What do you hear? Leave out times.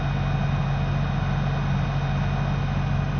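LS tractor's diesel engine running at a steady, unchanging pitch.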